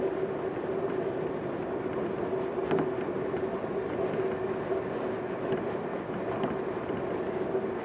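Senboku Rapid Railway 5000 series electric train running at speed, heard from inside the passenger car: steady running noise with a steady hum and a single sharp click about two and a half seconds in.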